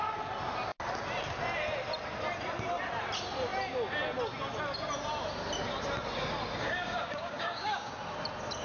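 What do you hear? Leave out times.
Live game sound in a gym: many spectators and players talking at once, with a basketball bouncing on the court.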